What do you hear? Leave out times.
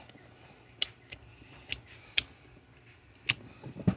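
Metal parts of a partly dismantled chainsaw engine being handled and shifted on a workbench: about a dozen sharp clicks and knocks.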